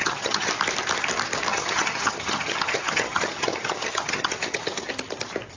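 Audience applauding at the end of a piano piece, a dense patter of claps that dies away near the end.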